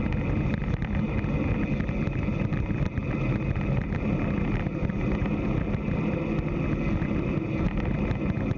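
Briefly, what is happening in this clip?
Loud, steady rumble of wind rushing over the microphone of a camera on a bicycle descending a mountain road at speed.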